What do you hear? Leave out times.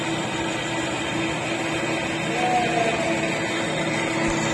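Metal lathe running steadily under power feed, its motor and gear train humming with several fixed tones as the leadscrew turns and drives the carriage along the freshly reground bed ways.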